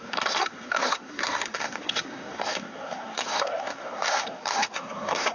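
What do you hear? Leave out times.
Irregular sharp clicks and taps of a hand screwdriver and screws as the top engine cowling is screwed down.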